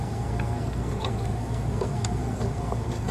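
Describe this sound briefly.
Light scraping and clicking of a Delta faucet's metal screw cap being turned by hand onto the threaded faucet body.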